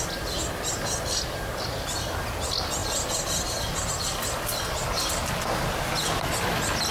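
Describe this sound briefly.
Outdoor ambience: a steady low rumble with faint bird chirps and light rustling.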